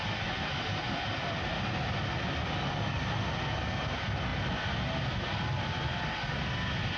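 Shockwave jet truck's jet engines running at high power with afterburners flaming, a loud, steady, unbroken jet noise.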